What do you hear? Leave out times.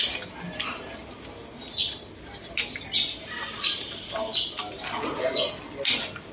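Pruning shears snipping branches off a bonsai ficus.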